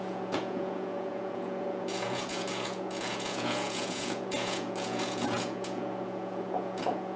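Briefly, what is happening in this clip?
Arc welding on steel.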